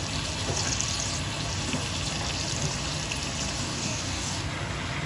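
Sliced onions sizzling in oil in a frying pan, a steady hiss.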